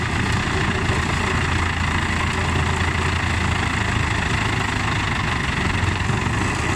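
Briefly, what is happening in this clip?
Eschlböck Biber 84 tractor-driven wood chipper chipping scrap planks and timber, run by a CLAAS Xerion 4200 tractor working under load. It makes a loud, steady, unbroken drone of engine and chipper, with chips blowing out of the discharge spout.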